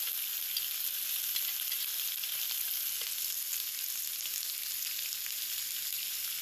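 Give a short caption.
Meat sizzling steadily on a tabletop grill grate, a constant hiss sprinkled with small crackles of spitting fat.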